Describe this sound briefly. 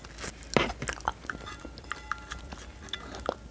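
Close-miked chewing and wet mouth sounds of someone eating a soft stew of white beans and meat in sauce with bread. Scattered sharp clicks run throughout.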